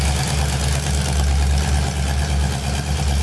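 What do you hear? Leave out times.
Freshly rebuilt Ford Falcon engine idling steadily on an engine run-in stand as it warms up to temperature.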